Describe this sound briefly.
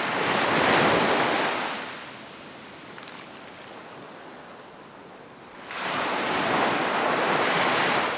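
Gentle surf washing up onto a sandy beach.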